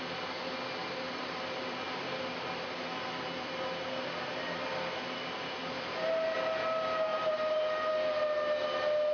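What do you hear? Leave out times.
Rod threading machine running, its rotating die head cutting a thread on a stationary steel rod, with a steady whine over a constant hiss.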